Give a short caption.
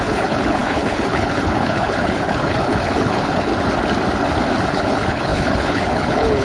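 Water gushing steadily from an irrigation pump's outlet pipe and splashing into a flooded rice paddy.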